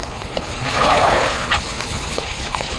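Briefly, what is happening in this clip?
Wind and rain of a tropical storm.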